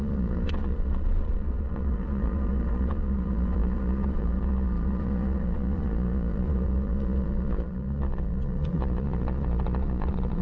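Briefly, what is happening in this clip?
A 125cc two-stroke TaG kart engine heard onboard at racing speed, its pitch rising and falling with the throttle through the corners.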